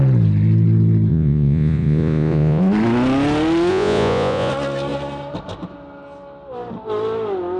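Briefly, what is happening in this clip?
High-performance car engines being revved with repeated throttle blips and held revs.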